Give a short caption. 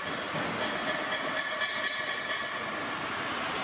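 Electric-motor-driven corn cleaning and grinding machine running steadily, a continuous hiss with several high whining tones over it.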